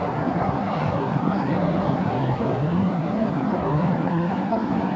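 Super stock pulling tractor's engine running hard at full power under load as it drags the weight sled down the track, a dense, steady engine noise that grows slightly louder after about a second.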